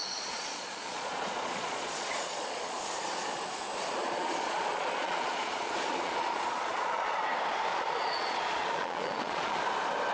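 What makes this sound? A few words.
freight train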